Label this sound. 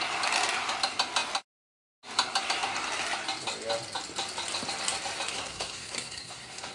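machine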